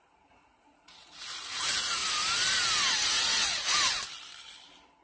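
Cordless drill driving a self-tapping screw into the wall of a PVC tube: the drill starts about a second in and runs for about three seconds, with a squeal that wavers up and down in pitch as the screw cuts into the plastic, then slows and stops.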